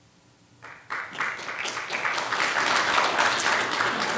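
Audience applauding, starting about a second in, building up and then beginning to fade near the end.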